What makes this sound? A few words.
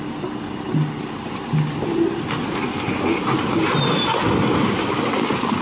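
excavator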